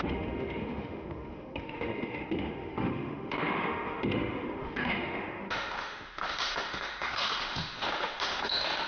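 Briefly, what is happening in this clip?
Table tennis rally: a celluloid-type plastic ball clicking off the rubber of two rackets and bouncing on the table in a quick, steady back-and-forth of sharp ticks.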